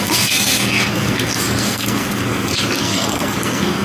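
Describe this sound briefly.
Hands working a ripe palmyra palm fruit, pulling off its cap and tearing at the fibrous pulp: irregular crackling, tearing and rustling with a few sharp clicks, over a faint steady hum.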